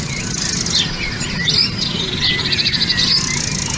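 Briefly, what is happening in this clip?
Small songbirds chirping over and over, many short high chirps.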